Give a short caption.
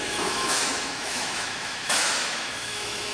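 Thalmann ZR Series sheet-metal long folder running through folding cycles.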